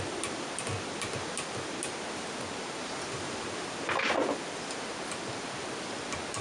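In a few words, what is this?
fly-tying tools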